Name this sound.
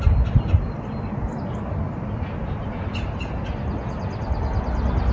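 heat pump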